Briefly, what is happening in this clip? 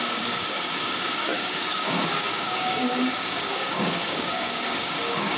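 Steady hiss of steam from a steam locomotive as the train creeps along a station platform.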